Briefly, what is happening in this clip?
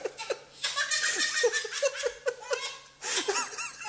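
A baby laughing hard in three bouts of rapid, rhythmic belly laughs, each a quick string of short high-pitched 'ha' pulses, with brief pauses for breath between them.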